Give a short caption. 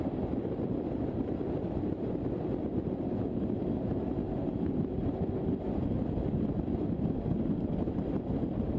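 Steady drone of a car cruising at highway speed: engine, tyre and wind noise blended into an even, muffled rumble, with no changes or sudden sounds.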